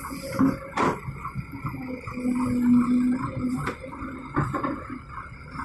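Kobelco SK210 hydraulic excavator digging mud, its engine and hydraulics running, with a few sharp knocks of the bucket and a steadier hum for about a second and a half in the middle.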